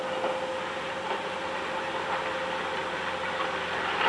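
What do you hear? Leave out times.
Old Volvo car's engine idling steadily.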